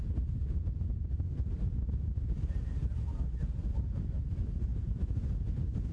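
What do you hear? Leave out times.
Wind buffeting the microphone on deck at sea.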